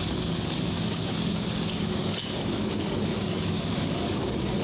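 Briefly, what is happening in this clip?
Bombardier Flexity Outlook tram running past close by: a steady rushing rumble with a low hum underneath.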